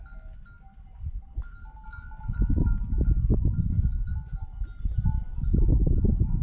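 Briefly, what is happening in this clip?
Bells on a grazing flock of goats ringing and clinking steadily.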